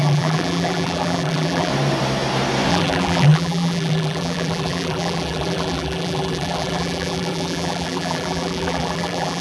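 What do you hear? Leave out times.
Robot vacuum cleaners running.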